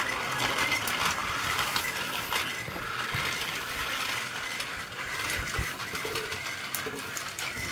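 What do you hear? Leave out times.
Plarail battery-powered toy train running on plastic track: a high motor whir and rattling wheels ticking over the track joints.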